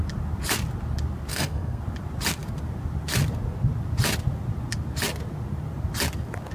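Blackhawk Bushcraft Fuego ferrocerium firesteel rod being struck in a steady rhythm: nine short, sharp scrapes, about one a second, each one throwing sparks.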